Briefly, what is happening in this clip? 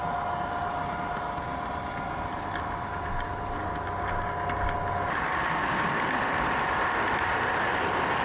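O-gauge model train running along the track: a steady rolling, mechanical running noise with a steady hum.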